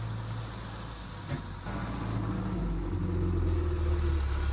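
John Deere 310SE backhoe loader's diesel engine running under load as the front bucket pushes crushed concrete, getting louder as the machine comes closer. A short knock about one and a half seconds in.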